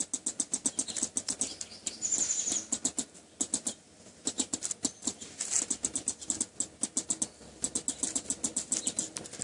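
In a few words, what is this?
gopher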